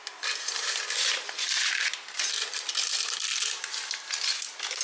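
Paper dollar bills rustling and crinkling as a hand pulls rolled and folded banknotes out of a ceramic jar, in quick irregular rustles.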